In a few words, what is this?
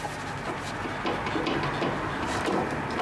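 motorcycle drivetrain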